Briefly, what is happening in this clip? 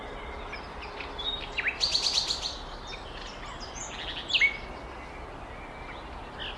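Songbirds chirping and singing in short, repeated phrases over a steady background hiss.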